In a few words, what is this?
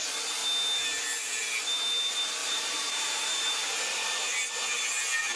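angle grinder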